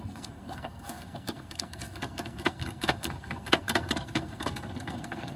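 Hand-cranked trailer tongue jack (jockey wheel post) being wound down to set the coupler on the hitch ball: a run of irregular metal clicks and clanks, thickest in the middle.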